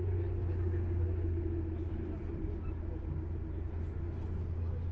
subway, tokyo - night train
from Kamiyacho to Ueno station
Minato, Tokyo, Japan